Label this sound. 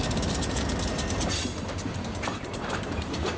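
freight train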